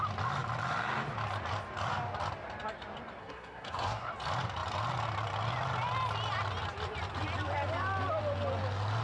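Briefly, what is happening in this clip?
Mega truck's engine idling steadily before its run.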